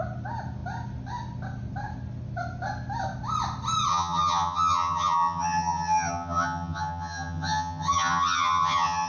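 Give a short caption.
Four-week-old Alaskan Malamute puppy howling in a string of high, wavering, arching calls.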